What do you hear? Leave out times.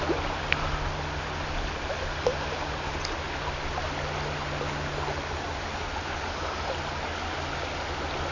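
Steady rush of a high-water river current flowing past, an even wash of water noise with a low rumble beneath it.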